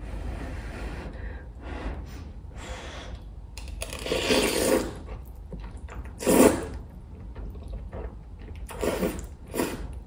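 Noodles in coconut broth being slurped off a fork: a longer slurp about three and a half seconds in, a short loud one a couple of seconds later, and two quicker ones near the end.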